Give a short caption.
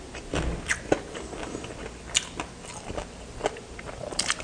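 A person chewing crispy fried pork hock, with an irregular run of crunches and crackles as the crisp skin breaks between the teeth.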